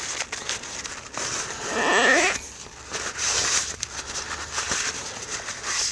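A rag rubbing and rustling as it wipes out the plastic top cover of a motorcycle carburetor's vacuum chamber, cleaning the diaphragm seat. About one and a half seconds in comes one short rising squeak.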